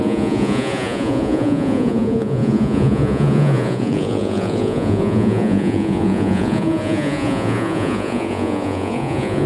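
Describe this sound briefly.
Racing motorcycles on a street circuit, loud and continuous, several engines at once rising and falling in pitch over and over as they accelerate and change gear past the spectators.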